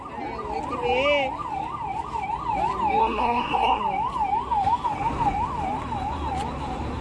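Warbling vehicle siren of the motorcade's escort, sweeping rapidly up and down about three times a second, fading out near the end.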